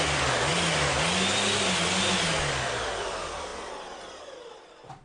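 Mains-powered electric string trimmer with a homemade head of welded nuts clamping thick nylon line, run unloaded: the motor and whirling line start abruptly and run loud for about two seconds, then wind down gradually and fade out over about three seconds.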